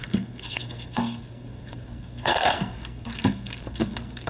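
A spoon stirring thick, cheesy dip in a stainless steel Instant Pot inner pot: scattered light clicks and scrapes of the spoon against the pot, with one louder knock about halfway through.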